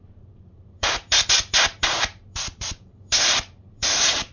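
Can of compressed air spraying in a string of short hissing bursts, about ten of them starting about a second in, some quick puffs and some held a little longer, blowing dust off a laptop keyboard.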